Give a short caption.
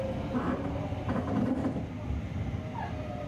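Seibu Railway electric train running on the rails: a steady rumble with a thin whine that drops slightly in pitch, a few clicks, and the noise easing off gradually.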